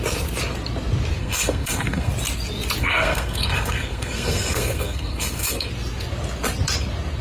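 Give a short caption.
Biting and tearing into the tough rind of a whole unpeeled pineapple, with scattered sharp crunches and snaps and chewing in between.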